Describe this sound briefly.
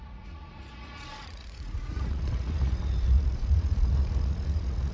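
Wind noise buffeting the microphone of a moving e-bike rig.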